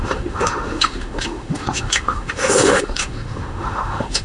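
Close-miked chewing and biting of crispy fried food, a run of small crackling clicks with one louder, longer chewing noise just past halfway.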